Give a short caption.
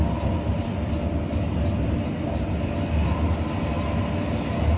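Steady engine and road noise inside a bus cabin while the bus runs at highway speed.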